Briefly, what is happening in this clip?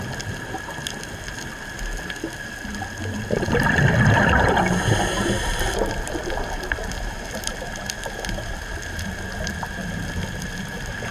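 Scuba diver breathing underwater through a regulator.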